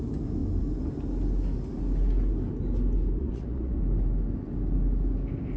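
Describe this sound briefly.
Class 158 diesel multiple unit running, heard from inside the passenger saloon: a steady low rumble from the underfloor diesel engine and the wheels on the rails.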